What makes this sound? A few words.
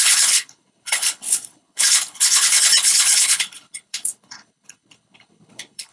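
metal filing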